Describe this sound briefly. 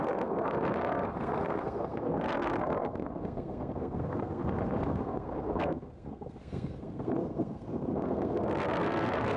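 Wind buffeting the microphone of a camera on a moving bicycle.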